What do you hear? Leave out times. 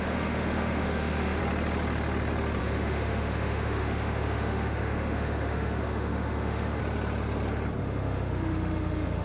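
Farm tractor engine running steadily while driving up a rough dirt track, heard from on board.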